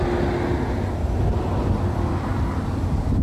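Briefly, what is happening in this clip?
Low rumble of passing vehicle traffic with wind on the microphone.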